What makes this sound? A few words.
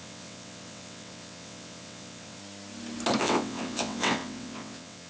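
record player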